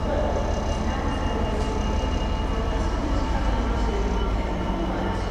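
Locomotive hauling a freight train slowly past, a steady low rumble of the engine and wheels on the rails.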